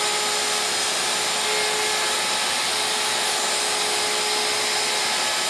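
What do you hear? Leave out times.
Handheld router running steadily while cutting into a wooden drawer board, guided along the finger template of a dovetail jig.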